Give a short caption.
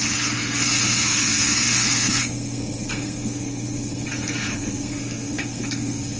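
Steam hiss played by an ESU LokSound V4.0 sound decoder in a Fleischmann BR 23 N-scale steam locomotive.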